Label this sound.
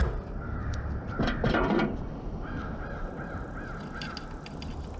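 electrical tape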